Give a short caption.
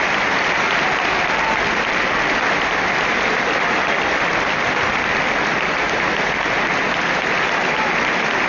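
Concert hall audience applauding, a steady, sustained round of clapping from a large crowd.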